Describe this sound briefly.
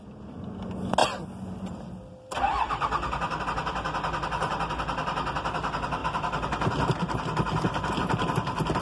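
Cummins diesel engine cold-started: a low hum and a click.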